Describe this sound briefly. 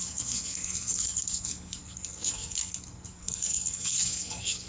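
Gloved hand rubbing seasoning into an oil-coated potato.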